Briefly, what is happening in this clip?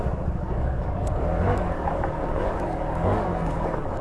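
Motorcycle engine running as it is ridden over a rough dirt trail.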